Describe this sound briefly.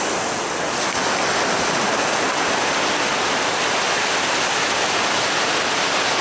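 Ocean surf breaking on a beach.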